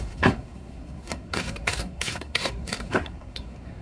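A deck of tarot cards being shuffled by hand: an uneven run of quick card slaps and flicks.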